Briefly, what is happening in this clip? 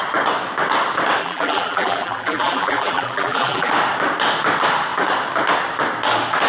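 Table tennis rally in a blocking drill.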